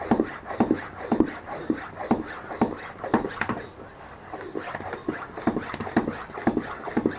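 Bicycle pump worked in steady strokes, about two a second, inflating the inner tube to seat a newly mounted tyre, with a short pause around three and a half seconds in.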